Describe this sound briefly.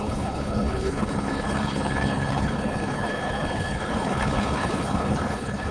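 Steady mechanical engine drone with several held high tones over it.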